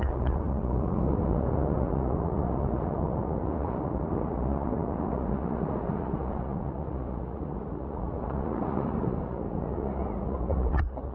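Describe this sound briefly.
Shallow sea water washing and swirling around mussel-covered rocks, heard close up as a loud, steady rumbling churn, with a few sharp clicks.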